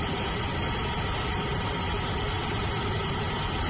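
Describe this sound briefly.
Blue Origin BE-4 methane–liquid oxygen rocket engine firing on a test stand during a hot-fire acceptance test: a loud, steady, unbroken rushing noise of rocket exhaust, with faint steady tones inside it.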